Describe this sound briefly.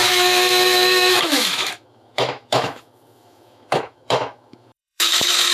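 Mueller electric blade coffee grinder grinding roasted coffee beans in two runs.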